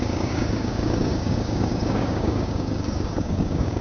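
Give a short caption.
Suzuki DR650 dirt bike's single-cylinder four-stroke engine running at a steady cruise on a gravel track.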